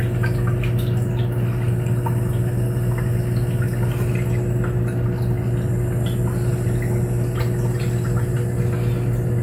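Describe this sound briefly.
Reef aquarium equipment humming steadily, with water trickling into the tank and many small scattered drips and splashes.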